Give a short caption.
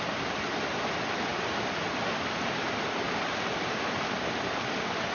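Fast-flowing water rushing steadily at an even level throughout.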